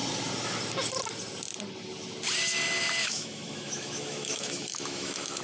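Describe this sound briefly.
Bosch GSR 120-Li 12 V cordless drill driver spinning up unloaded in about five short bursts of a steady whine. A scatter of sharp mechanical clicks falls between the runs.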